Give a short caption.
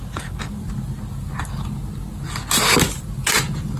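Cardboard packing inserts being pulled out of a new leather zip-around purse.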